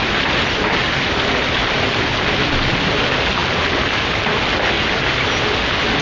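Steady rain falling, a constant even hiss with a few louder single drops ticking now and then.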